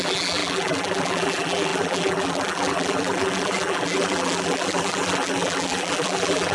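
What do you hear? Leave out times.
Steady rushing of water from an artificial waterfall and stream.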